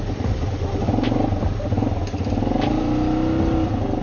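A motor vehicle's engine running steadily, with a slight rise in revs about two and a half seconds in, and a few sharp clicks on top.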